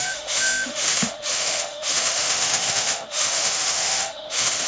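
Electric motors and plastic gearing of a Qihui 4x4 remote-control off-roader built from clamp bricks, whirring in a string of short bursts as it is driven back and forth under remote control. Near the end there is a short pause before one more burst. The running is not quite smooth.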